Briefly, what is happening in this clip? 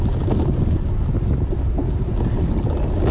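Wind rushing over the microphone of a camera on a racing bicycle at speed: a steady, loud rush with a heavy low rumble.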